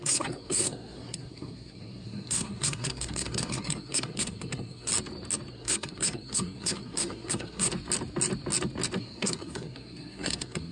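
Hand ratchet wrench clicking as a nut is worked on a terminal stud: a couple of clicks about half a second in, then a steady run of quick clicks, several a second, for about seven seconds.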